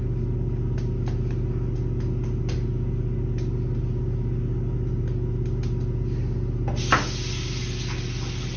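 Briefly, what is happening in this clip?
Dogwood Timberwolf 26 mm shaving brush working lather on the face, with soft brushing strokes, over a steady low hum.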